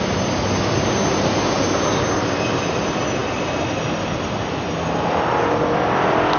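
Street traffic: a car and motorbikes driving along the road, a steady rumble and hiss that dips a little in the middle and swells again near the end.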